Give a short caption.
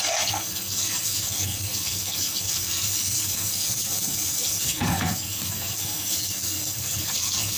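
Pork cheek frying in a covered wok, giving a steady sizzling hiss.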